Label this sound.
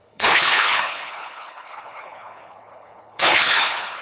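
carbine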